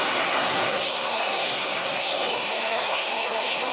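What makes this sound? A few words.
jet engine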